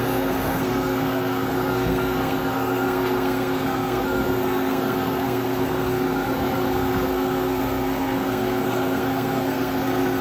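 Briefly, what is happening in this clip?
Steady electrical hum of an idle vertical machining center, several even tones held at a constant level.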